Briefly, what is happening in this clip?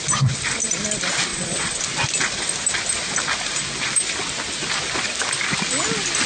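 A dog drinking at a pond's edge and moving about: faint repeated ticks and scuffs.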